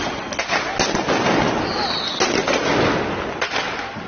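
Sharp bangs of grenades going off as clouds of smoke spread across a plaza, one about a second in, a loud one about halfway, and a couple more near the end, over a steady background din.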